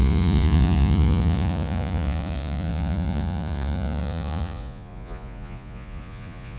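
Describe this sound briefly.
Vintage VW Beetle engine pulling away and fading into the distance.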